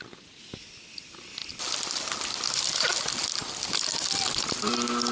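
Crackling crunch of footsteps on wet, slushy snow, starting suddenly about two seconds in and running on as a dense crackle. Near the end a steady hum with several fixed tones joins it.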